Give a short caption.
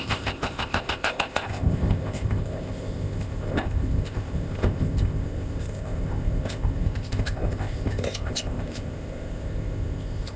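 Kobelco 350 excavator's diesel engine running steadily under load, heard from the cab.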